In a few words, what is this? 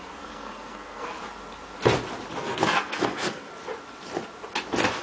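dog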